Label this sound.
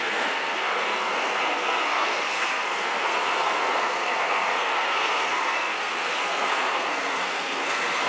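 freight train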